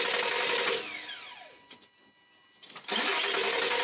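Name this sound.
car engine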